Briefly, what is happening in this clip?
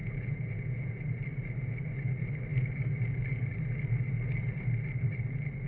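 Steady wind and road noise from a moving bicycle, picked up by a handlebar-mounted camera: a constant low rumble with a thin steady hiss above it.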